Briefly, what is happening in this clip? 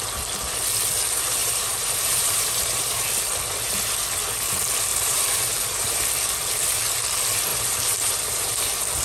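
Chopped red onion, tomato and peppers sizzling steadily in hot oil in a nonstick pot as they are stirred with a spatula.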